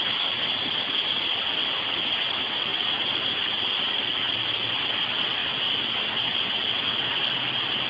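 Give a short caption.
Military truck's engine working under load as it fords a fast river, with the rush of water throughout.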